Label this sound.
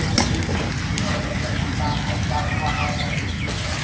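birds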